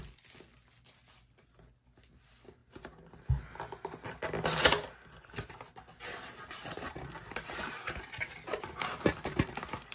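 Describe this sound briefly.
A cardboard trading-card blaster box being torn open and its plastic-wrapped card packs pulled out, with irregular tearing, crinkling and rustling of cardboard and wrappers.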